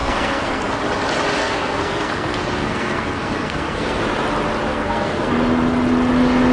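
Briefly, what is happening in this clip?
Preserved bus's diesel engine running under a steady rumble.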